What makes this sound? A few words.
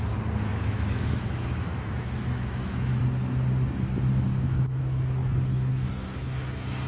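engine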